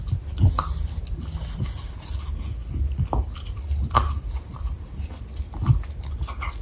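French bulldog mouthing and chewing a piece of food taken from a person's fingers: faint, scattered wet smacks and small clicks.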